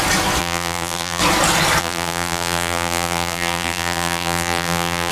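Water running and bubbling steadily in a fish tub, with small splashy ticks and a low steady hum underneath.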